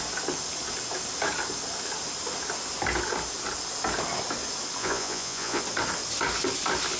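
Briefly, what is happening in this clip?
A hand stirring a bucket of army worms, sugar and warm water: steady wet sloshing and swishing with scattered short clicks, mixing in the sugar settled on the bottom.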